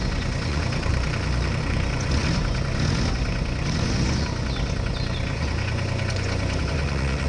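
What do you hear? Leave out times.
Tractor engine running steadily with a low, even beat.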